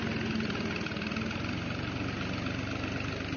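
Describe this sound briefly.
Ghazi tractor's diesel engine running under load while pulling a mounted disc plough, its pitch rising and falling slowly as the load changes.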